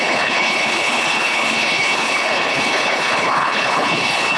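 INGCO AB4018 400 W electric blower running at full speed: air rushing from the nozzle with a steady high motor whine. Just before the end the whine starts to drop in pitch as the motor winds down.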